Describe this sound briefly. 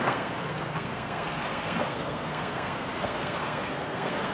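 Wind buffeting the microphone over the wash of choppy sea water, with short splashes now and then.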